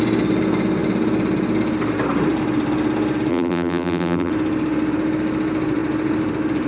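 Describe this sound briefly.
Caterpillar 416C backhoe loader's diesel engine running steadily under load as the backhoe works.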